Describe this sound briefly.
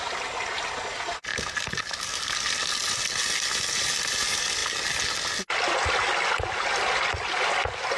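Shallow stream water rushing over rocks, in a run of short cut-together clips.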